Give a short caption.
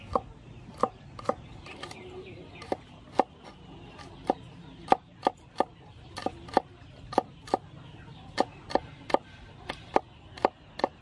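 Cleaver chopping long beans on a wooden cutting board.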